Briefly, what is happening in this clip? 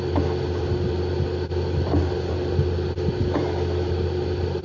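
A steady low hum with a constant tone runs throughout, with faint irregular scratches and ticks of a needle and embroidery thread being drawn through fabric stretched in a wooden hoop.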